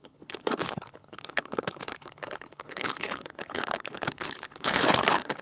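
Plastic packaging crinkling and rustling in irregular bursts as a rubber mower deck belt is unwrapped, loudest about four and a half seconds in.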